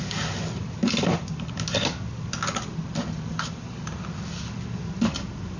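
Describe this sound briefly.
Scattered, irregular light taps and clicks of painting supplies being handled on a tabletop, a few of them sharper knocks.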